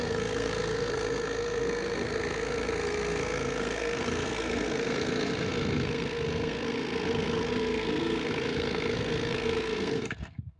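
A 49cc two-stroke minicross engine running steadily, then cutting off suddenly about nine and a half seconds in. A few light clicks and knocks follow.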